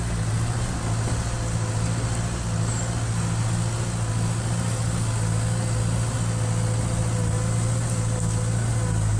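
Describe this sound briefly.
Caterpillar crawler dozer's diesel engine running steadily as it works brush.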